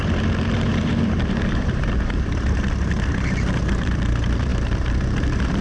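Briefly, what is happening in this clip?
Briggs & Stratton LO206 four-stroke single-cylinder kart engine running at race pace, heard onboard, its note rising and falling slightly with the throttle. A steady rush of wind noise runs under it.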